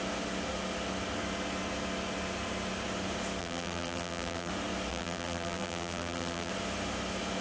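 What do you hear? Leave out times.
Steady machinery drone at a concrete batch plant: a ready-mix truck's diesel engine running and the plant's central mixer drum turning as wet concrete pours from it into the truck's drum, with an even, unbroken hum.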